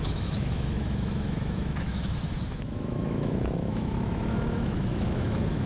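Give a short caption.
Motorcycle engine running while riding in city traffic, with a steady low rumble from the engine and the road.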